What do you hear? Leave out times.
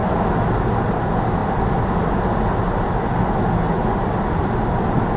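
Steady road noise of a car cruising at speed, tyre and engine noise heard from inside the cabin.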